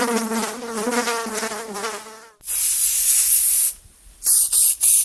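A buzzing tone that wavers slightly in pitch, lasting about two and a half seconds and cutting off abruptly. It is followed by a loud, steady hiss that has a few brief dropouts.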